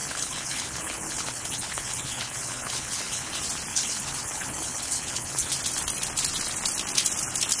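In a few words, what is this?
rain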